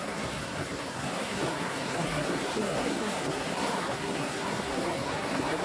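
Shallow stream running steadily over and around rocks, a continuous even rush of water.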